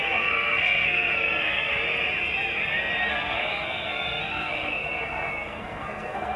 Maribor, near Kalvarija - distant sounds from the soccer arena
the sounds from a match in Maribor stadium, heard on the hills near Kalvarija chapel.
(SD702, Audio Technica BP4025)